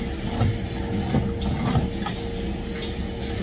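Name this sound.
factory machinery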